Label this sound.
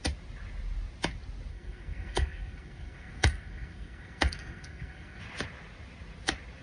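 ticking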